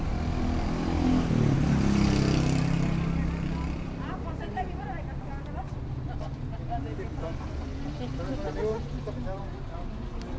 I made this recording on September 8th, 2021, at 2:43 p.m.
I used a Tascam DR-05X with its built-in microphones and a Tascam WS-11 windshield.
Original Recording:
Type: Stereo
Caminando por la Av. Miguel Alemán desde casi Blvd. Adolfo López Mateos hacia el Mercado Aldama, y luego caminando adentro y saliendo.
Esta grabación la hice el 8 de septiembre de 2021 a las 14:43 horas.